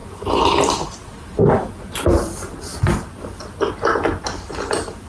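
A sip of cola from a paper cup, followed by two sharp thuds around the two-second mark, then soft mouth clicks and chewing.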